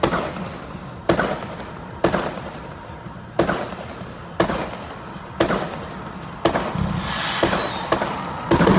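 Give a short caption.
A fireworks display.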